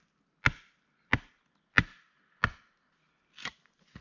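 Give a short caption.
Hatchet chopping dry deadwood branches: sharp woody chops, three in quick succession, a pause with a few light taps.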